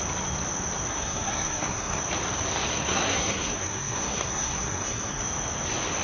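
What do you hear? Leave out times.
Insects in the forest keep up a steady, high-pitched, unbroken drone on a single note over a broad background hiss.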